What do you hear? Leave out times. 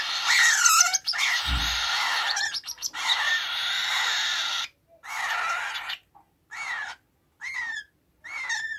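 Young pet parrots, a cockatiel and a red-rumped parrot, calling in a cage: a run of short chirps and squawks.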